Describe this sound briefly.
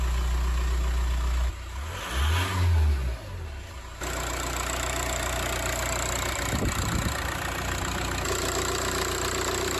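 2004 Volkswagen Beetle TDI's 1.9-litre four-cylinder diesel engine idling steadily, just started after a fuel filter change to prime the fuel system.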